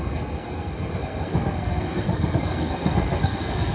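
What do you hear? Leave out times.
Passenger multiple-unit train passing at a distance on the main line.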